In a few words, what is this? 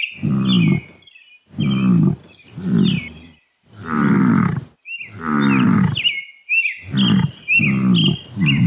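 buffalo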